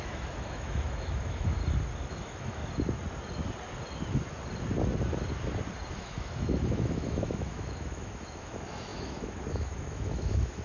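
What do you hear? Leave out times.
Crickets and other insects trilling in a steady high chorus.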